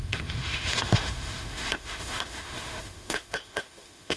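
Metal serving spoon knocking and clinking against a large metal cooking pot while scooping cooked mandhi rice: sharp separate knocks, with three in quick succession about three and a half seconds in.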